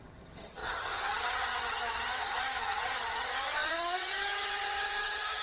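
Countertop blender switching on about half a second in and running, puréeing chunks of tomato, bell pepper and cucumber in tomato juice. Its whine climbs in pitch around the middle and then holds steady as the vegetables break down into liquid.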